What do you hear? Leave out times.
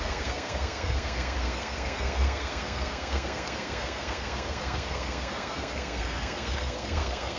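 Steady background hiss with a low rumble beneath it, wavering slightly in level.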